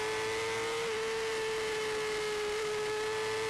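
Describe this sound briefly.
1990 Honda CBR250RR's 250 cc inline-four engine running at high revs under load, its pitch climbing slowly.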